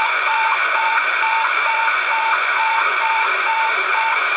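A 27 MHz walkie-talkie's tone signal received over the air: a string of short, even beeps, about two a second, over the loud steady hiss of a super-regenerative receiver. The 2 mW signal is getting through at about 600 m. The beeps stop near the end while the hiss goes on.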